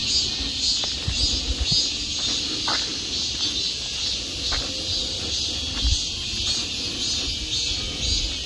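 A steady high chorus of insects singing, with soft footsteps on a dirt path underneath.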